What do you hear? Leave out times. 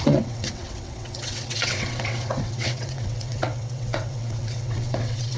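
Footsteps and scattered knocks and taps as someone walks through a doorway.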